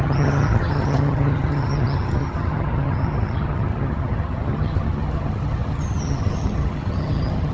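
Small birds chirping in short, high, repeated calls, about one or two a second, in two runs, over a steady low hum that weakens about halfway through.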